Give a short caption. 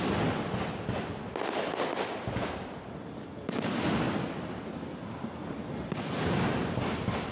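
Aerial fireworks display: shells bursting one after another, with sharp bangs at irregular intervals, several in quick succession at times, over a continuous rushing noise between them.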